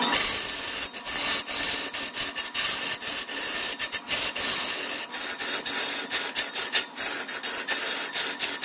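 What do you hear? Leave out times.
Wood being worked on a turning lathe.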